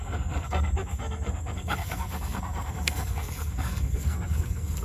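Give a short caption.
Two German shepherds panting hard while tugging on a rope toy, over a steady low rumble.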